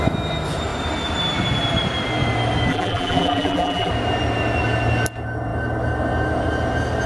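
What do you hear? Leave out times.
An electric-locomotive-hauled passenger train running into a station, with a continuous rumble and high whining tones.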